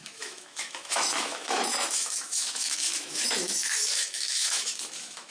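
Handling noise from a new handbag: rustling of its protective plastic film with irregular clicks and knocks, the sharpest about one and a half seconds in.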